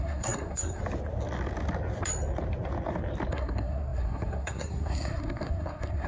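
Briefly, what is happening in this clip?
Light metal clinks of saddle hardware, the buckle and rings, knocking as a stirrup leather is worked and pushed into place.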